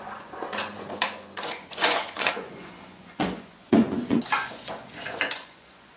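Workshop handling sounds: a string of knocks, clicks and clatters as tools and motorcycle parts are picked up, set down and worked on, with a few louder knocks about halfway through.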